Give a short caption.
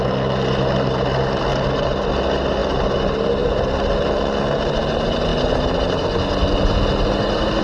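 Racing go-kart engine heard on board at speed.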